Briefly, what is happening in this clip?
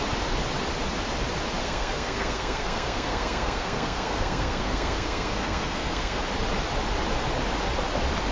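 A steady, even rushing noise with a low rumble underneath, unchanging throughout.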